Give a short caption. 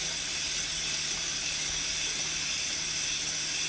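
H&K filling machine running at 110 bottles per minute: a steady hissing rush of liquid and gas through the filling valves over a low machine hum, growing gradually louder.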